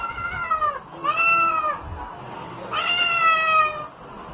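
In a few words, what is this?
cat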